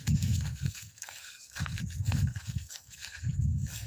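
Wind buffeting a phone microphone in open fields: irregular low rumbling gusts that come and go, with a couple of sharp clicks about two seconds in.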